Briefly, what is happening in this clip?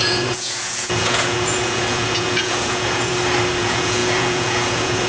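Hydraulic power unit of a busbar punching, cutting and bending machine running steadily.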